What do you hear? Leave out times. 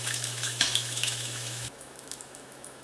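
Bacon strips sizzling and crackling in a nonstick frying pan, with the odd click of metal tongs turning them and a steady low hum underneath.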